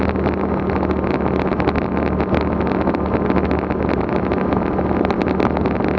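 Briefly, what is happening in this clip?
An off-road vehicle's engine running steadily at cruising speed, with tyres rolling over a gravel road.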